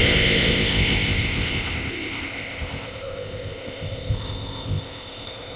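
Zipline trolley pulleys running along the steel cable: a whining tone that slowly falls in pitch over a rush of wind, both fading as the rider slows toward the landing platform.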